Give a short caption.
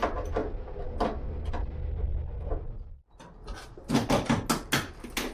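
Hand work on an old car's engine bay and fender: irregular metallic clicks, clunks and rattles of parts and tools being handled.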